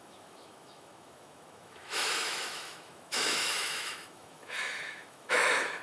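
A man breathing heavily: about four loud, drawn breaths, one after another, starting after a couple of seconds of quiet.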